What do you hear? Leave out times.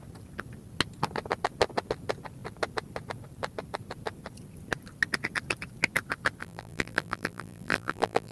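Crumbly white chalk-like blocks being bitten and chewed close to the microphone.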